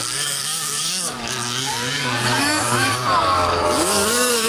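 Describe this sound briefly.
Two-stroke petrol engines of large-scale RC trucks revving hard and easing off over and over as they are driven across loose dirt. The pitch keeps rising and falling with the throttle, and at times more than one engine is heard at once.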